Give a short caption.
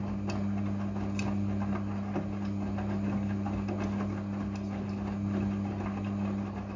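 Midea front-loading washing machine turning its drum with the wet wash load in a wash-tumble phase.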